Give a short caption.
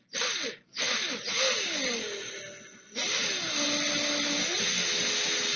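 Cordless drill run in a few short trigger pulses.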